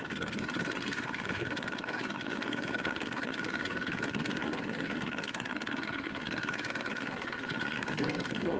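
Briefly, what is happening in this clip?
Power tiller's single-cylinder diesel engine running hard and steadily as the rice-laden machine churns through deep mud.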